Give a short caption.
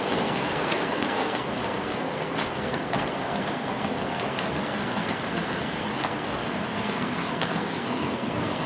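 Model railway locomotive hauling a loaded goods train round the track: a steady rattling whir of its motor and wheels on the rails, with a few small clicks.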